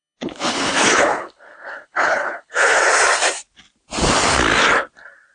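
A man breathing hard through a set of bodyweight squats: three long, forceful breaths, with shorter, weaker ones between them.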